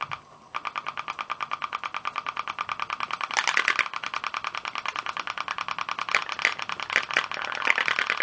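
Homemade pop-pop (putt-putt) steam engine running on candle heat, with its straws dipped in water: a rapid, even popping as water inside the metal boiler flashes to steam and pulses out through the straws. It pops briefly, stops, then starts up and runs steadily from about half a second in.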